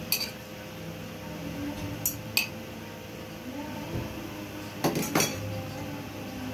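Metal kitchen tongs clinking as onion rings are laid on a ceramic plate: three pairs of short, sharp clicks, over a steady hum.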